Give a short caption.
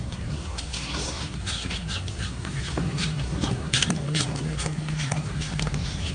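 Swedish Vallhund puppy crunching and chewing pieces of apple, a long run of faint sharp crunches.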